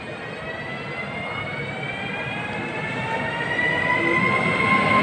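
Siemens ES 64 F4 (Class 189) electric locomotive passing close, its traction drive whining in several tones that rise slowly in pitch over the rumble of its wheels on the rails, growing louder.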